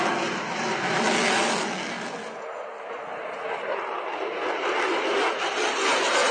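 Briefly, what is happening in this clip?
Jet noise of a Lockheed Martin F-22 Raptor's twin Pratt & Whitney F119 turbofans as it flies a low display pass.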